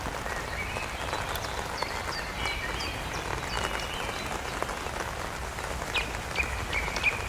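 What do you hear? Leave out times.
Steady rain pattering on garden plants and grass. Scattered short, high chirping calls come and go over it, some in quick runs of three or four notes.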